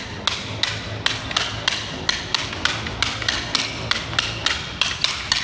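Two pairs of eskrima sticks clacking together in a double-stick partner drill. About three sharp, ringing clacks a second, evenly spaced.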